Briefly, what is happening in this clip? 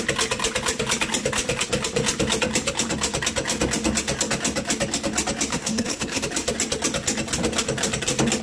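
Wire balloon whisk worked fast by hand in a stainless steel bowl of heavy cream, its wires clicking rapidly and steadily against the metal as the cream is whipped toward peaks.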